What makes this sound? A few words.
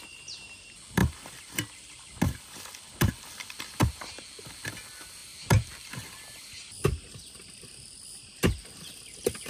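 hoe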